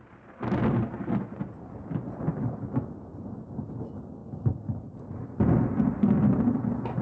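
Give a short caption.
Thunder with rain.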